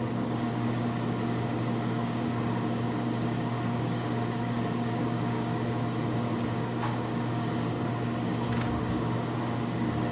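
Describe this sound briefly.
Pit Boss vertical pellet smoker's motors humming steadily during start-up while the fire pot lights.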